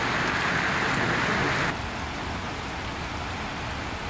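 Steady hiss of rain falling during a thunderstorm, stepping down abruptly in loudness about two seconds in.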